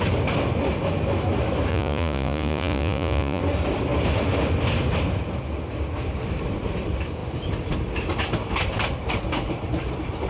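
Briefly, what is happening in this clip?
Passenger train running across a steel truss railway bridge, heard from a coach window: a steady rumble with many sharp clicks and rattles from the wheels.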